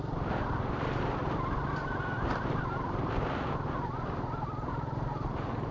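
Honda Astrea Star motorcycle's small single-cylinder four-stroke engine running steadily with wind rush, while the rider whistles a wavering tune over it from about half a second in.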